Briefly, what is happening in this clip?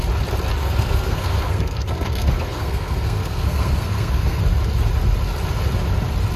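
Car driving on a rain-soaked road, heard from inside the cabin: a steady low rumble of engine and road noise with an even hiss of water from the tyres and rain.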